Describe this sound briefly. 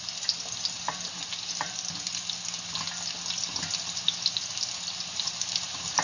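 Sliced onions sizzling in hot oil as they are scraped from a bowl into a frying pan. A spatula scrapes the bowl and gives a few light clinks along the way.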